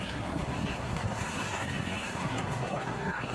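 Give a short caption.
A passenger train running at speed, heard from an open carriage window: a steady, loud rumble of the wheels on the track with the rush of the air.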